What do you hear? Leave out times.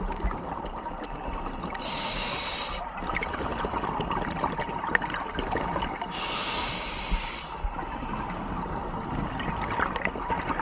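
Scuba regulator breathing heard underwater.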